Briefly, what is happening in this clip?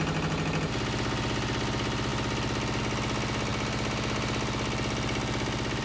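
Freshly rebuilt Yanmar 2TR20-A two-cylinder diesel in a YM2000B tractor running on new pistons, rings and sleeves.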